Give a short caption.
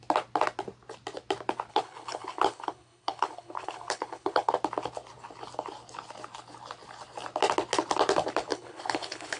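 Hand-made shampoo-and-salt slime being stirred and handled with a utensil in a container: irregular clicks, scrapes and crinkly handling noises that come in several bursts.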